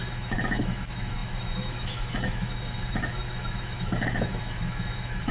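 Several faint computer mouse clicks, spaced irregularly, over near silence with a steady low hum.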